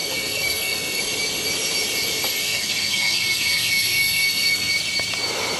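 Rainforest insects droning: a steady high-pitched buzz of several held tones, with a rapid pulsing trill swelling through the middle.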